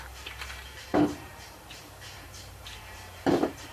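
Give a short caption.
Spray paint cans being handled and set down on a hard worktable.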